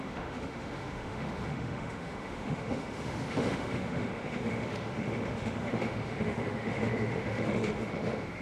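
Tosaden streetcar running on its rails, getting louder about three and a half seconds in.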